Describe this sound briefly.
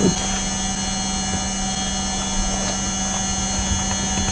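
Steady low electrical hum with a faint high whine from an aircraft's electrics running on battery power.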